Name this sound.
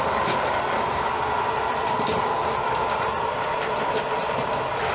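cat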